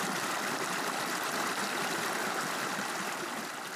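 Steady rushing sound of flowing water, like a stream, with faint scattered droplet ticks, fading out over about the last second.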